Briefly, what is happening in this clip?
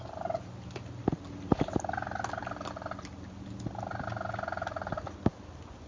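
Young raccoons chirping while feeding.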